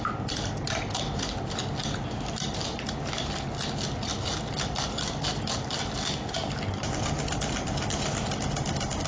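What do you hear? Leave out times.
Wire whisk beating cream cheese and egg in a glass mixing bowl: rapid clicking and ticking as the wires strike the glass.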